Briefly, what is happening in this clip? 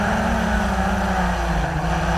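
Blade 350 QX3 quadcopter's electric motors and propellers whirring steadily, heard close up from the onboard camera, with their pitch wavering up and down as the throttle changes in flight.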